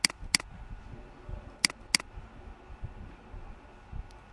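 Computer mouse clicking: two pairs of sharp clicks about a second and a half apart, over a low steady background hum.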